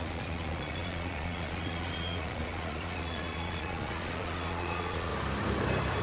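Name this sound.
band saw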